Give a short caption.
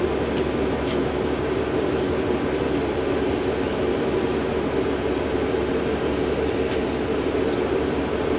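Cabin noise of a VMZ-5298-20 trolleybus pulling away from a stop and driving on.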